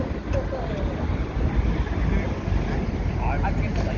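Outdoor city street ambience: a steady low rumble on the microphone, with faint snatches of chatter from people walking nearby.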